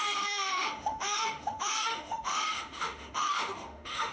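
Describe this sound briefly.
Newborn baby crying in a string of high-pitched wails.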